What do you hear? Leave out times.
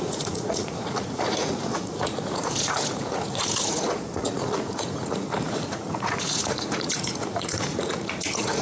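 Close-miked eating: a person chewing mouthfuls of rice and curry, with crunchy bites and many short, irregular clicks.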